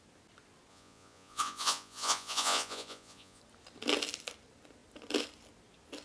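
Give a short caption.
Crunching bites and chewing of toasted walnut bread crust.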